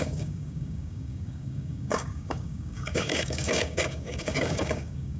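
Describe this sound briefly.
A bent-wire grabber arm and a paper mini garbage bin handled by hand.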